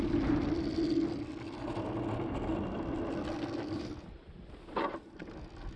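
Downhill board wheels rolling on rough asphalt with wind rumble, a steady low drone that fades in two steps as the rider comes to a stop on the verge. A single sharp knock about four and a half seconds in, with a fainter one just after.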